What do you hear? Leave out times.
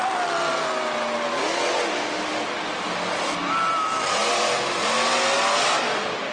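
Monster truck's supercharged V8 engine revving, its pitch rising and falling, over steady crowd noise in a stadium.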